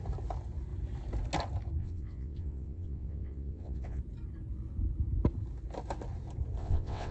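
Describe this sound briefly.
Footsteps crunching irregularly on loose gravel.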